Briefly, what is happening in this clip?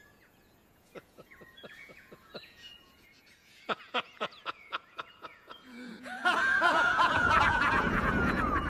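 Soft birdsong.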